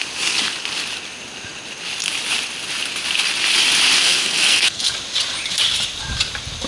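Dry leaf litter rustling and crackling as a person kneels, gets up and moves through it, with a steady high hiss that swells toward the middle and many short clicks.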